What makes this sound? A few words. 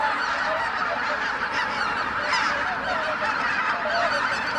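goose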